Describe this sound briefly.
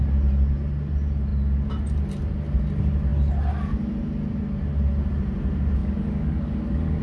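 Engine of a Dodge Ramcharger running at low revs as the truck crawls over rocks, a steady low rumble.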